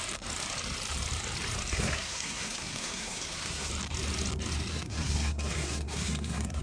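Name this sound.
car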